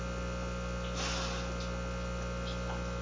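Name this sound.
electrical hum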